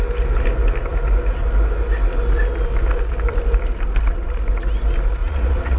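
Wind buffeting a bike-mounted action camera's microphone as it rides in a pack of mountain bikes, a loud steady low rumble, with scattered clicks and rattles from the bikes and spectators clapping and calling out along the road.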